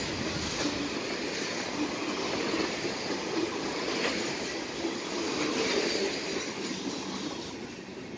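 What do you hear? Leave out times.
Freight train of tank cars rolling past, its wheels clacking over the rail joints.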